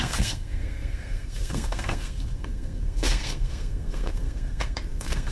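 Sheets of printer paper rustling faintly a few times as they are handled and shuffled.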